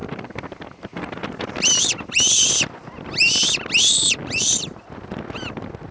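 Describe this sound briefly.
Hand-blown fox whistle (predator call) squealing in a long series of short, high, wavering calls, blown close to the microphone as a lure call for the fox.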